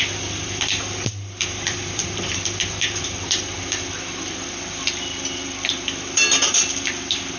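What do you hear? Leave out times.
Panch phoron seeds, dried red chillies and bay leaves frying in hot mustard oil in a kadhai, with irregular scattered pops as the seeds splutter.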